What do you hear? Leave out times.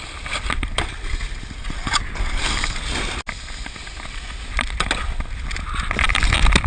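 Snowboard edges scraping and carving over packed snow, with wind rumbling on the camera microphone.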